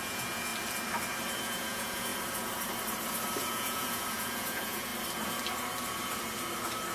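Fresh meat and poultry cutting machine with a feed conveyor running steadily: a continuous motor hum with several steady whining tones, and a light click or two.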